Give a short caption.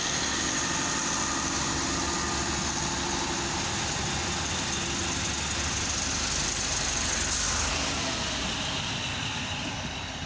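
A two-car Trenord regional train passes close by.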